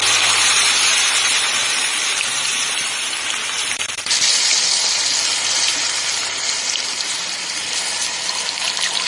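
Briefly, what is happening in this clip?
Potato chips and a tornado potato deep-frying in hot oil.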